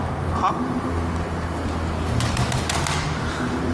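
A quick run of about six sharp clicks in under a second, past the middle, over a steady low hum, after a woman's brief spoken 'Huh?'.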